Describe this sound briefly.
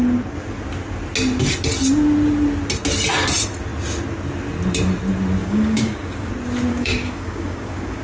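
Stainless steel ladle clinking and scraping against a steel pot and a ceramic plate while sauce is served, in scattered knocks and clinks, a few of them sharp and loud.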